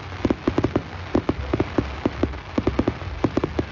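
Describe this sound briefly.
Aerial fireworks going off in a dense barrage.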